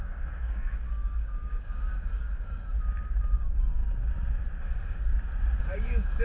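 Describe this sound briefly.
Airflow buffeting the microphone during a paraglider flight.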